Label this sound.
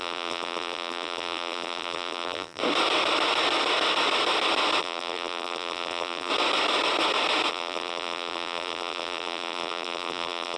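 radio static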